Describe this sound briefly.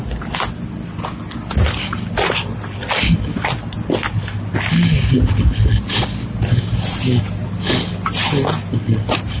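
Dog walk on a leash along a paved road: scattered light clicks and soft thumps of footsteps and of a hand-held phone being carried, over a faint steady low hum.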